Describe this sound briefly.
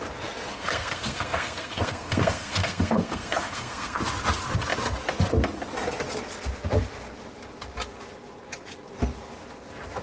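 Cloth towel wiping water off the plastic inner walls of a refrigerator: scattered short rubbing strokes and light knocks.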